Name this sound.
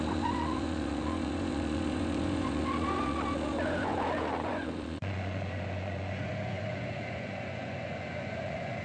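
engine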